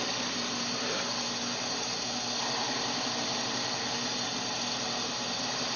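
Drill press running steadily with a cutter climb-milling a maple-and-ebony banjo bridge blank held in a jig: an even machine whir with a constant low tone.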